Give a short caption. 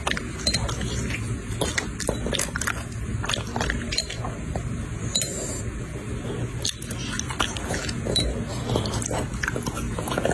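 A dog chewing and smacking on soft noodles fed from chopsticks: a run of irregular wet mouth clicks and chews.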